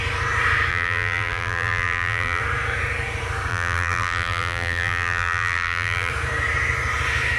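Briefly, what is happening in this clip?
Driving simulator in operation: a steady low rumble under a steady hum and hiss, like vehicle running noise.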